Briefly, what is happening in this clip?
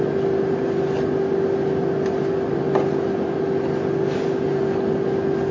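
Steady hum of a rolled-ice-cream machine's refrigeration unit running, with scattered light scrapes and taps of a metal spatula spreading frozen ice cream mix across the cold steel plate.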